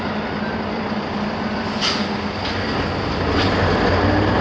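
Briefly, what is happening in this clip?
Japanese level-crossing warning bells ringing a steady repeating ding, with one bell ringing a little faster than the other.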